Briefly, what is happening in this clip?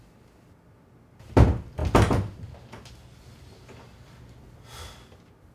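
A door banging.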